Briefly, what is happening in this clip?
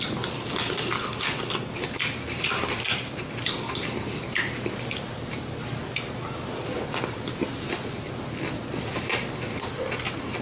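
A man biting into and chewing a cheeseburger, with irregular wet mouth clicks and smacks.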